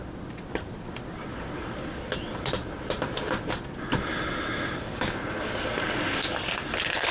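Fingers and fingernails pressing and tapping vinyl decal onto a plastic bucket: scattered light clicks and ticks, with a crinkling of plastic film building up near the end.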